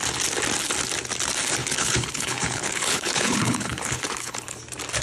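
Plastic freezer bag crinkling as frozen shrimp are shaken out of it into a plastic tub, with many small crackles and clicks. The loudest rustle comes about two thirds of the way through.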